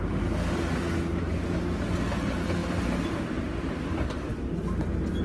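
Diesel engine of a Cat crawler bulldozer running with a steady low rumble as the dozer pushes earth with its blade.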